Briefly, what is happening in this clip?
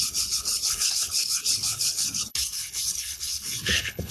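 Wire brush scrubbing rust off a steel pistol's frame and slide.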